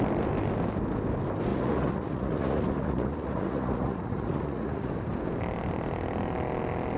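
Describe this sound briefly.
Riding on a Honda Click 125 scooter: heavy wind rumble on the microphone over the scooter's engine and road noise, loud and steady throughout.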